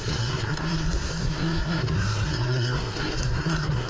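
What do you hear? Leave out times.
Mountain bike riding at speed: steady wind rush and rumble on the action camera's microphone, with tyre and frame noise and a few sharp clicks or rattles.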